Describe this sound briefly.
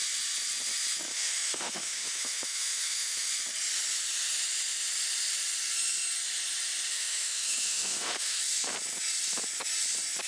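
Electric angle grinder running and grinding the edge of a steel blade: a steady motor whine under the hiss of the disc on the steel.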